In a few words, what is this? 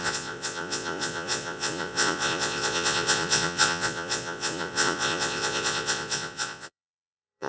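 nut and bolt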